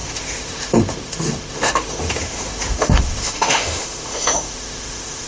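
Scattered metallic clicks and knocks from a socket and breaker bar working the transmission main drive gear nut off a 2006 Harley-Davidson Dyna, the loudest knock about three seconds in. The nut comes off crunchy rather than smoothly.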